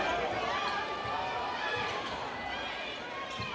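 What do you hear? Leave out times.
A basketball bouncing on a hardwood gym floor during play, a few separate knocks, over the steady chatter and calls of a crowd in the hall.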